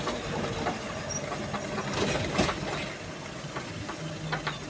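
Cab noise of an Eicher truck on the move: the engine runs steadily under a rattle of the cab, with scattered short clicks and knocks.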